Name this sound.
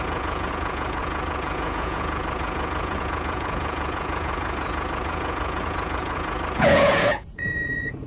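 engine, reversing alarm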